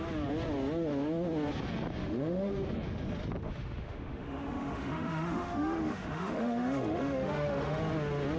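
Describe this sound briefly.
Two-stroke engine of a 2024 KTM 250 SX motocross bike, heard from its onboard camera, revving up and down over and over with throttle and gear changes.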